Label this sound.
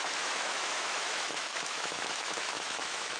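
river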